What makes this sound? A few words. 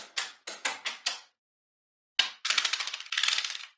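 magnetic balls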